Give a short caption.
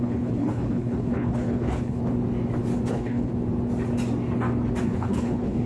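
A steady low hum, with scattered soft knocks and rustles of blankets as a child moves about on a bed.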